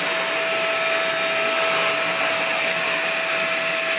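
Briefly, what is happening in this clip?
Kent Vortex 15-litre wet-and-dry vacuum cleaner running steadily at full suction: a loud rush of air through the hose, with a steady whine from the motor.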